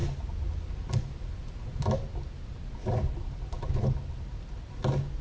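Soft clicks coming evenly, about once a second, over quiet room tone.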